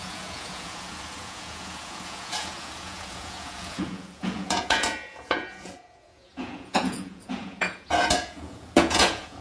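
A metal spoon or spatula clattering and scraping against a cooking pan in an irregular run of knocks and clinks, starting about halfway through. Before that there is only a steady low background hum with a single click.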